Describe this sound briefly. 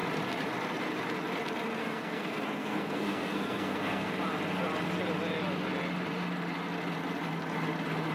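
Custom off-road go-kart's engine running at low speed, a steady drone whose pitch drifts gently up and down with the throttle.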